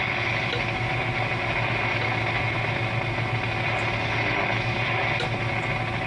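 Eddystone 840A valve shortwave receiver hissing with off-station static over a steady low hum as its tuning knob is turned, with no antenna connected. A couple of faint clicks.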